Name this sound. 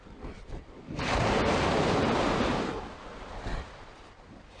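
ocean waves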